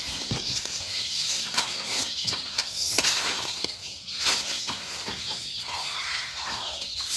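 Sheep eating chopped fermented grass feed from a trough: close, irregular crunching and rustling as they chew and nose through it, with a few short pitched calls near the end.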